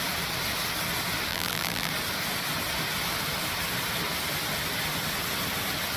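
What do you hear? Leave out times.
Rushing water of a small mountain stream cascading over granite rocks, a steady splashing hiss.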